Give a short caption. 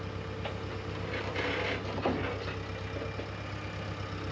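Heavy vehicle engine running steadily.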